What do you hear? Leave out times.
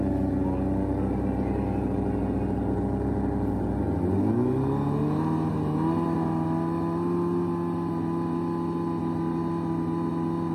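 Two Suzuki Hayabusa inline-four drag bikes at the starting line. Their engines idle steadily.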